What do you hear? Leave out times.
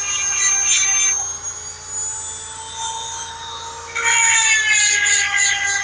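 Small electric chainsaw sharpener's motor spinning its grinding bit against chainsaw chain teeth, a high-pitched steady whine.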